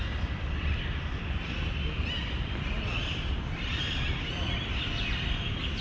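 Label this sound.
bird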